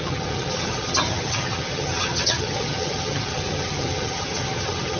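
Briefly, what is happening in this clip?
Hamburg steaks and vegetables sizzling in a covered frying pan: a steady hiss with sharp crackles a few times, over a low steady hum.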